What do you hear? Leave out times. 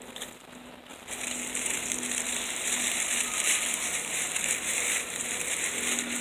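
Dry leaves crinkling and crunching as handfuls are pushed and packed into a scarecrow's stuffed shirt.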